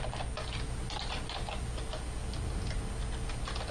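Typing on a computer keyboard: quick, irregular runs of keystrokes, growing sparser toward the end.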